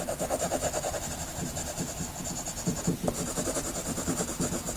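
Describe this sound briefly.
Pencil scratching and rubbing on paper in rapid, continuous shading strokes.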